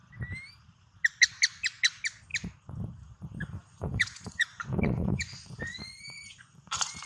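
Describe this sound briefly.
Newborn long-tailed macaque crying.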